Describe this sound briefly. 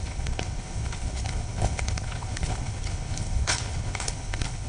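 Fire crackling in a fireplace: sparse, irregular pops.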